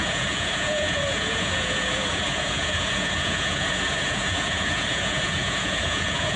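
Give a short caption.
Steady rumble of a vehicle's engine and road noise heard from inside the cabin.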